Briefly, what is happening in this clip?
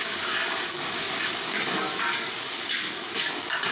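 Long metal spatula scraping and clacking against a large metal kadai in irregular strokes while egg, prawns and green chillies sizzle in hot oil.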